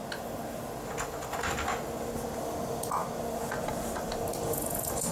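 Apple Bus Mouse button clicking a dozen or so times at irregular intervals, over a steady low hum.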